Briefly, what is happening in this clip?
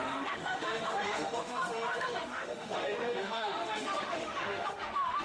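A crowd of people talking over one another, several voices at once, with no pause.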